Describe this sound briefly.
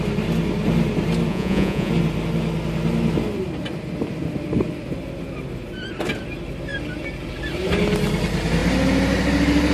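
Ford float truck's engine and hydraulic system running, heard from inside the cab.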